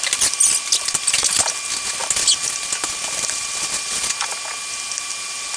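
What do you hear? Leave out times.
Cardboard jigsaw puzzle pieces being handled and sorted on a tabletop: irregular small clicks and taps.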